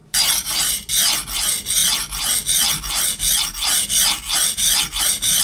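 Steel kitchen knife blade scraped back and forth on a coarse #120 whetstone, wet and muddy. It makes a rasping grind at a quick, even two to three strokes a second.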